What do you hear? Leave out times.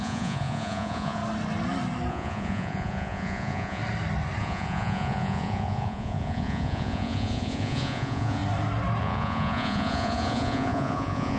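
Nissan S13 drift car's engine revving hard, its pitch swinging up and down as the throttle is worked, with tyres screeching as the car slides sideways through the corners.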